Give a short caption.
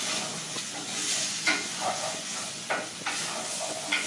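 Diced vegetables sizzling in oil in a glazed clay pot while being stirred with a wooden spoon; the spoon knocks and scrapes against the pot in irregular clicks over a steady frying hiss.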